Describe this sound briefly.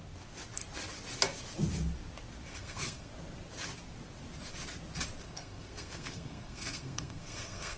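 Table knife scraping stringy pulp off the inside of a pumpkin lid.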